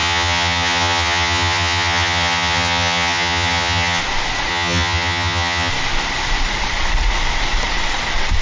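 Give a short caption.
Outdoor ambience.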